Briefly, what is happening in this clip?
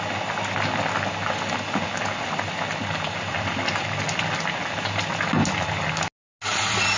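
Grated carrots and milk for gajar ka halwa bubbling and simmering in a kadhai on a gas stove, being stirred with a wooden spatula, over a steady low hum. The milk is cooking down with the carrots.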